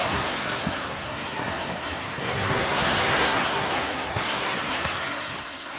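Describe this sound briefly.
Sea surf washing in over a rocky shore, rising and falling in surges.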